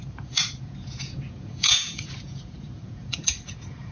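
Ketuo Ventr button-lock folding knife being worked in the hand: two sharp clicks of the blade a little over a second apart, then a faint tick near the end.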